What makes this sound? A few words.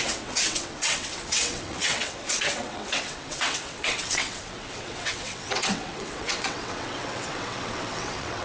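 footsteps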